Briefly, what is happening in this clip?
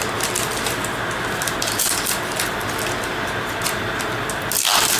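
Foil trading-card pack wrappers being torn open and crinkled by hand, in several short, quiet bursts of tearing and crinkling with pauses between.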